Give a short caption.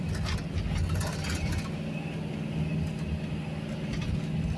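Engine and road noise inside a moving vehicle's cabin.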